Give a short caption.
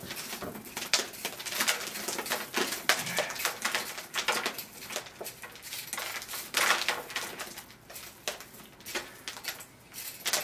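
Irregular scraping, clicking and rustling as old potting soil and substrate are raked and teased out of a bonsai's root ball during repotting.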